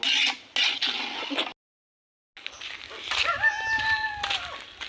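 A metal spoon clinks sharply against a cooking pot a few times while food is stirred; after a short break in the sound, a rooster crows once, a long call that rises, holds and falls away at the end.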